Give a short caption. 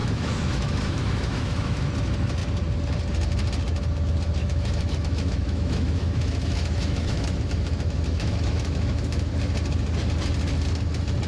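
Diesel locomotive engine running steadily under load, heard from the cab, with wheels clicking on the rails.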